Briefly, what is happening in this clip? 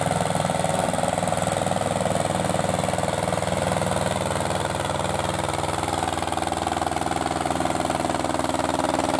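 Vintage diesel tractor engine running steadily under load in a tractor pull.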